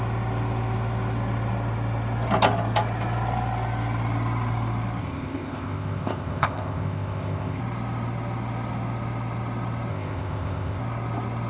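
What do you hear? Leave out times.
Diesel engine of a CAT 303.5 mini excavator running steadily.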